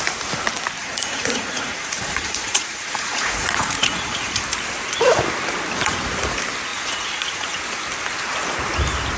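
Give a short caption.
Outdoor ambience with a steady background hiss, broken by scattered sharp clicks and knocks.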